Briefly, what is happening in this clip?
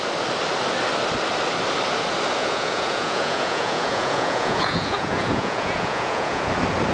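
Steady loud rush of water churned up in a riverboat's wake.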